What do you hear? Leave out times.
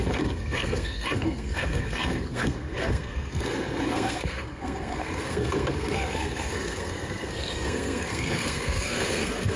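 Small-scale RC crawler trucks working over rock: their small electric motors and drivetrains running, with scattered clicks and knocks of tyres and bodies against the stone, over a low rumble.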